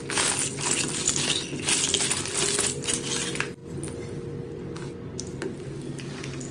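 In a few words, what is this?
googly eyes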